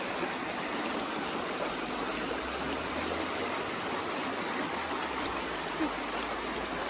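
Small fast-flowing stream rushing over rocks in white-water rapids, a steady rushing of water that starts suddenly.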